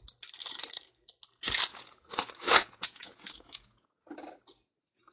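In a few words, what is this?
foil wrapper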